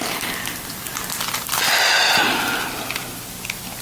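A breathy sigh about two seconds in, starting sharply and trailing off over about a second, with a few faint small clicks around it.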